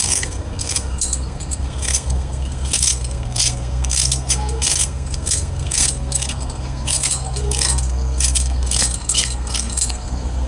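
A hand peeler scraping a raw potato in short strokes, about two a second, with a light jangling. The strokes stop about a second and a half before the end, over a steady low hum.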